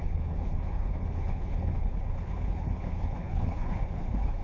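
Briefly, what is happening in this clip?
VW Kombi's rear-mounted 1.4-litre water-cooled four-cylinder running under way, heard from inside the cab with road and wind noise.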